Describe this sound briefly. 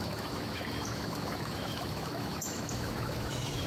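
Small metal bolts and K-nuts being fitted by hand into a steel door hinge, giving three light, sharp clicks over a faint steady hiss.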